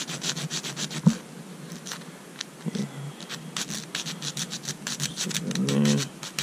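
Mini diamond needle file rasping back and forth in the axle slots of a plastic 1:64 die-cast car chassis, in bursts of quick short scratchy strokes, filing the slots deeper to lower the car's ride height. A short hummed voice sounds near the end.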